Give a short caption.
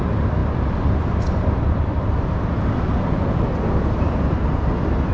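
Steady low rumble of road traffic crossing the bridge overhead.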